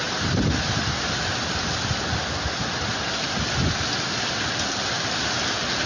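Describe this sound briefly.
Hurricane wind driving heavy rain: a steady rushing hiss of rain and wind.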